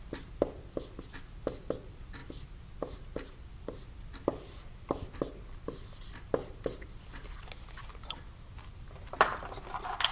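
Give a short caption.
Dry-erase marker writing on a whiteboard: a string of short strokes and taps of the marker tip on the board.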